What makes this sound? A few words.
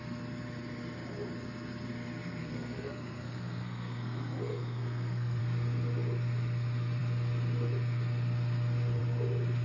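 washing machine motor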